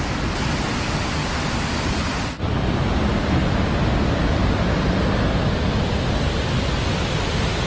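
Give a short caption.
Steady rushing of a rocky whitewater cascade on a river, an even noise without pauses.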